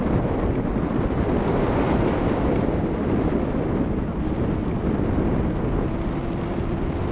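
Wind noise from the airflow of a tandem paraglider in flight, buffeting the action camera's microphone: a loud, steady rushing rumble.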